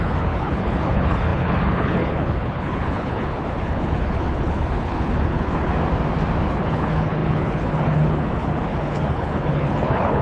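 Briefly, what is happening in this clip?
Airbus A320-211's twin CFM56 turbofan engines running steadily at taxi thrust as the airliner taxis.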